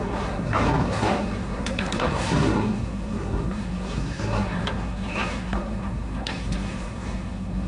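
A steady low electrical hum with a few soft, scattered knocks and rustles.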